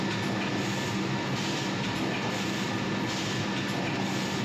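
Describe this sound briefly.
Sakurai screen printing press and its sheet conveyor running in production.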